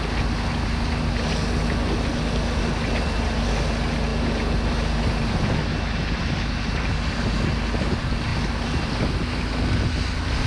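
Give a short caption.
Outboard motor of a rigid inflatable boat running steadily under way, with wind buffeting the microphone and water rushing and slapping against the hull.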